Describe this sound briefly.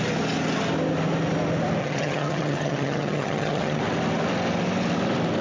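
Several dirt-track cruiser-class race cars running their engines at speed around the oval, a loud, steady engine drone with no letup.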